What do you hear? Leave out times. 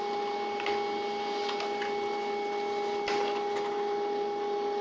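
Samsung ML-1610 mono laser printer printing a page. It spins up with a rising whine.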